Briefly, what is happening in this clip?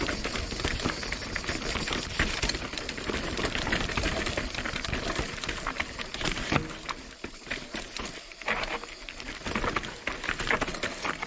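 Mountain bike riding down a rocky trail: tyres crunching and knocking over rock and the bike rattling with constant small impacts.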